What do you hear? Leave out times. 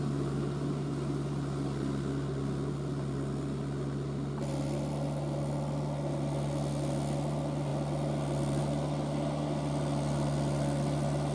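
Mahindra tractor's diesel engine running steadily under load while pulling its iron cage wheels through flooded paddy mud.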